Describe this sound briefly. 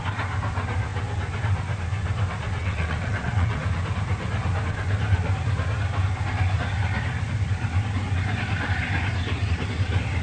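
A train running on the line, a steady low rumble that grows slowly louder.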